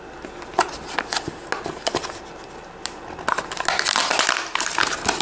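The sealed lid of a Num Noms blind cup being peeled off by hand: a few light clicks and crackles at first, then dense crinkling and tearing from about three seconds in.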